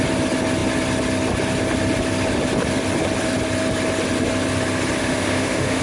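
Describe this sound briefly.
Motorboat engine running at a steady cruising speed, an even drone that does not change, with wind and water noise from the boat's movement.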